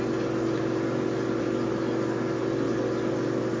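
A steady low mechanical hum, unchanging throughout, with no other events.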